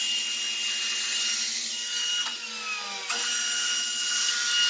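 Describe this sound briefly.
1950 Stenner chain mortiser running with a steady motor whine while its chain cuts into hardwood with a rasping hiss.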